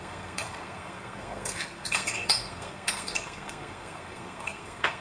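Metal spoons clicking and scraping against large plastic ice cream tubs as ice cream is scooped, in a scattering of short, irregular clicks with a small cluster in the middle.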